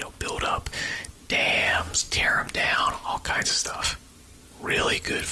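A man whispering close to the microphone, with a few small sharp clicks between words.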